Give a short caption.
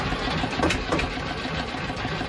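Eicher 241 tractor's single-cylinder diesel engine idling steadily, with sharp clicks scattered through the running sound. The owners are trying to trace an unwanted noise from it.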